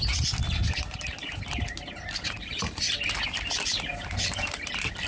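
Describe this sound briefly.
Plastic and foil chocolate-bar wrappers crinkling and rustling in irregular crackles as a handful of bars is handled, with a soft knock or two as bars are set down on the table.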